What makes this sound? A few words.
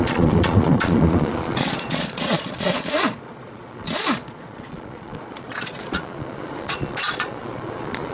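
metal parts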